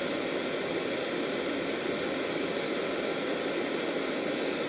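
Steady hiss of a lit handheld gas torch burning.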